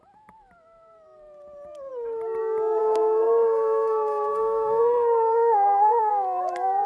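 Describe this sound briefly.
Pack of grey wolves howling in chorus. One howl rises first.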